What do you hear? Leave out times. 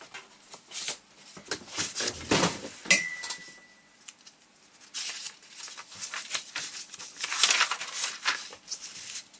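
Paper instruction booklet being handled, slid about and opened on a workbench, with rustling and knocks.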